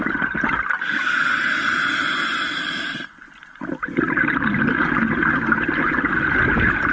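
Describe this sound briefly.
Scuba diver breathing through an open-circuit regulator.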